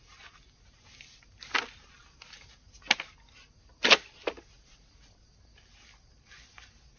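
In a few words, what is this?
chopping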